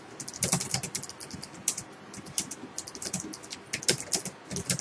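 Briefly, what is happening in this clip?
Typing on a computer keyboard: a fast, irregular run of quiet key clicks.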